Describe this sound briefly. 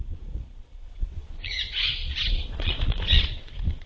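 Parakeets squawking: a string of short, harsh screeches in two bouts.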